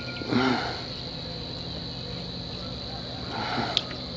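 A steady high insect drone, with two short splashes of a hooked fish thrashing at the surface while being played on a feeder rod: one about half a second in and one near the end, which finishes with a single sharp click.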